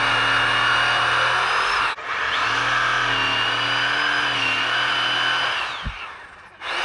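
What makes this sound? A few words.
jigsaw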